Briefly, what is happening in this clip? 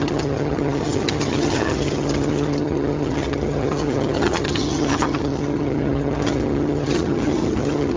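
Steady drone of a steel commercial fishing boat's engine, with many scattered clicks and knocks over it.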